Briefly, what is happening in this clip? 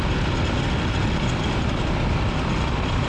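Rusi 250 motorbike running steadily at road speed, its engine hum mixed with a constant rush of wind on the microphone.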